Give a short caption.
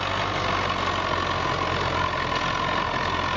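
Belarus MTZ-82 tractor's four-cylinder diesel engine running steadily under load while pulling a plough through frozen, snow-covered soil.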